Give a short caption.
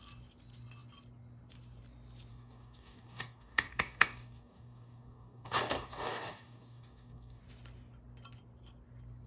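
Scattered metallic clinks and knocks as steel valves, springs and tools are handled against the aluminium casting of a Ford 4R100 auxiliary valve body on a metal workbench. They come a few at a time.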